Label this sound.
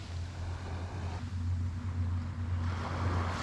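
waves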